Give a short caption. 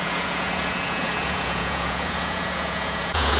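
A John Deere tractor's diesel engine runs while the front-mounted WeedControl Steel Maximo's three spinning steel-wire brushes scrape weeds out of cobblestone joints.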